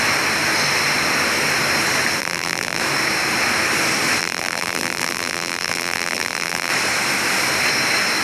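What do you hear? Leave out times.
Steady, loud din of bottling-line machinery: bottle conveyors and a rotary filling machine running.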